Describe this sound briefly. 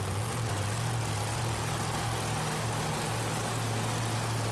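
Grave Digger monster truck's supercharged V8 engine running at a low, lumpy idle as the truck creeps along.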